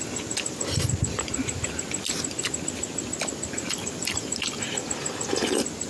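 Close-up mouth sounds of eating: chewing with scattered small clicks, then sipping and slurping broth from a steel bowl in a louder cluster near the end.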